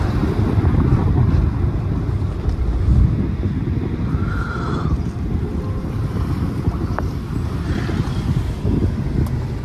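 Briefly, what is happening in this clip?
Car in motion heard from inside: steady wind rushing over the microphone at the side window, over a low road and engine rumble.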